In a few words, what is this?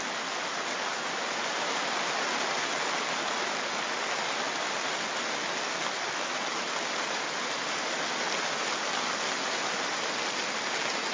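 rain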